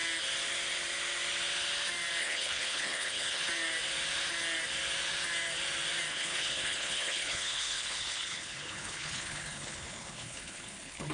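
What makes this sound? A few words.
angle grinder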